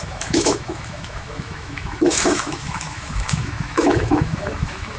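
Pasta being stirred in a nonstick frying pan with a cooking utensil: intermittent soft scrapes and wet squelches, the loudest a little over two seconds in.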